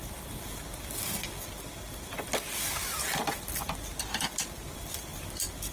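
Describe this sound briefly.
Kitchen scissors snipping green onions, with faint, sharp clicks and snips scattered through.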